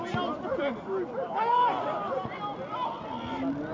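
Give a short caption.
Overlapping, indistinct voices of spectators and players calling across a football pitch during play.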